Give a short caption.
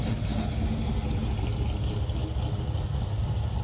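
Engine of a 1955 Chevrolet gasser idling with a loud, steady low rumble as the car rolls slowly past at walking pace.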